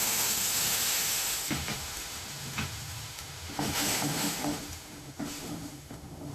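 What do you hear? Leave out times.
Milk poured into a hot iron kadhai of ghee-roasted makhana (fox nuts).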